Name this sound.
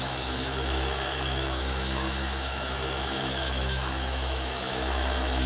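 orbital polisher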